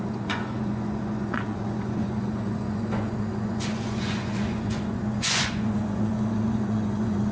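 Firewood burning in the firebox of a steel wood-burning cookstove, giving a few scattered crackles and one loud sharp snap about five seconds in, over a steady low hum.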